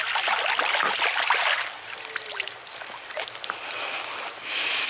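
A hooked trout thrashing at the surface inside a rubber landing net, splashing hard for about two seconds, then quieter drips and sloshes as the net is lifted from the water, with a short steady hiss near the end.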